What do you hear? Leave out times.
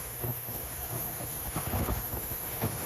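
Jewellery ultrasonic cleaner running, its stainless tank of cleaning solution giving a steady high-pitched hiss over a low electrical hum.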